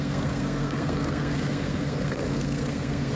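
Domestic cat purring steadily, close to the microphone, while its head is cradled in a hand.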